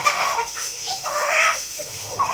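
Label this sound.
chicken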